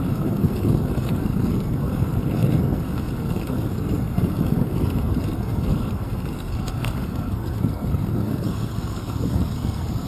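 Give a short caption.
Wind and road rumble picked up by a handlebar-mounted GoPro Hero 2 on a moving bicycle, a steady low noise with the odd knock from bumps in the path.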